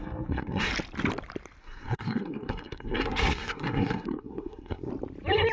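Water splashing and sloshing in irregular surges around a person in the water. Near the end a voice shouts out in a long held call.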